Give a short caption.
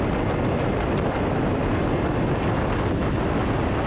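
Wind buffeting the microphone over a motorcycle running on the road.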